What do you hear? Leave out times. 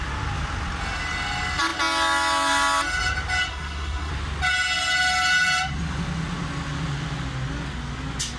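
Column of passing farm tractors with their diesel engines running and their horns honking.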